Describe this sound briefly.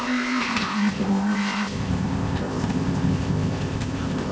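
Subaru rally car's engine heard from inside the cabin, revving hard under full acceleration. Its pitch climbs through one gear after another, and each rise is cut off sharply at the upshift.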